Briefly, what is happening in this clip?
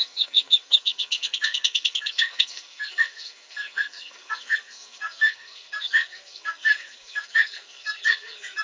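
Helmeted guineafowl calling.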